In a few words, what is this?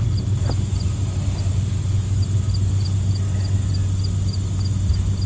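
insect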